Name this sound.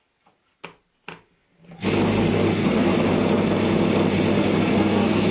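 electric motor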